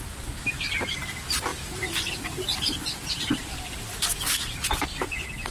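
Birds chirping, with a few sharp clicks and knocks from the plastic headlight visor of a Honda Dio scooter being handled and pressed into place. The clicks are the loudest sounds, one at the very start and a cluster around three and a half to four and a half seconds in.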